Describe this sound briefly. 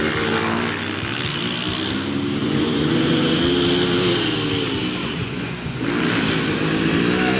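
Dirt bike engines revving up and easing off as the bikes pass one after another, the pitch rising and falling several times.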